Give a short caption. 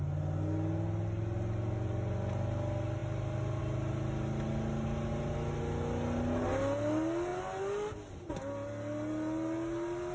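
The supercharged LS3 V8 of a 2011 Corvette Grand Sport, heard from inside the car: it pulls hard with a steadily rising pitch.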